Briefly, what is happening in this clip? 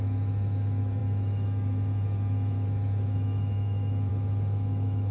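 Steady cabin drone of a CRJ-700 climbing out after takeoff, its rear-mounted General Electric CF34 turbofans at climb power. A loud, unbroken low hum with several steady whining tones above it.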